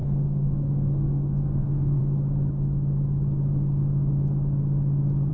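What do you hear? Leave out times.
Steady drone of a vehicle cruising at highway speed, heard inside the cabin: tyre and engine noise over a constant low hum.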